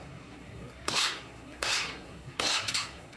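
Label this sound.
knife sharpening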